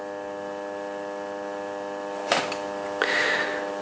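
EMCO V13 metal lathe running with a steady electric hum of many even tones. A single click comes about two and a half seconds in, and a short rasp follows a little before the end.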